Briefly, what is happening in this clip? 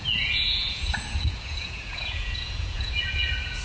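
Evening woodland sounds: many short bird calls scattered throughout, over a steady high-pitched pulsing trill.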